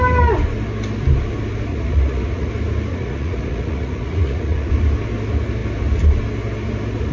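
The tail of a shouted "yeah" ends in the first moment. Then comes a steady low rumbling hum, broken by scattered soft low bumps and an odd faint click, like the handling of plastic action figures close to the microphone.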